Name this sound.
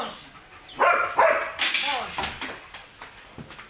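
dog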